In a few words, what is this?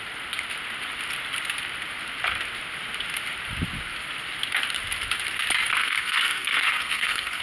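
footsteps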